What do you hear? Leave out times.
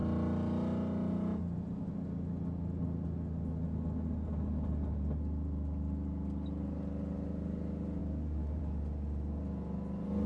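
Cammed Chevrolet Silverado single cab's LS V8, with tube headers and a near straight-pipe exhaust, heard from inside the cab while driving.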